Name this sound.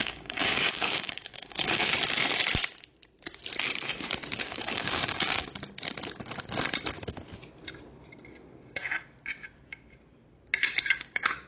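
plastic bag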